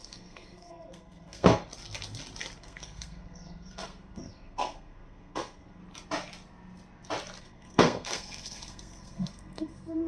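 Long kitchen knife cutting down through a slab of homemade laundry bar soap: a run of short scrapes and sharp knocks as the blade is worked through the soap, the two loudest knocks about two seconds in and about eight seconds in.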